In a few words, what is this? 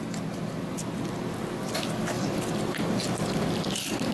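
plastic wrapper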